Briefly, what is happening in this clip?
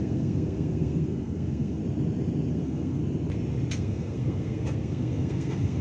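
Steady roar of a jet airliner's engines and airflow as heard inside the passenger cabin in flight, deep and even, with a few faint clicks.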